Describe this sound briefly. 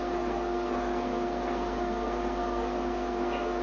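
Steady electrical hum with a faint hiss, picked up by a webcam's microphone.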